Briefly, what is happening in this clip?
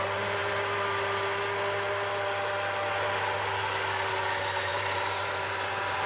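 Diesel earth-moving machinery running steadily.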